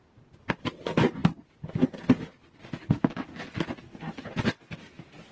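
Cardboard shipping box handled and opened by hand: a run of irregular scrapes, rustles and sharp knocks starting about half a second in.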